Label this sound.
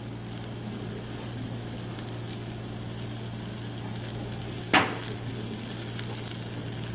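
frying pan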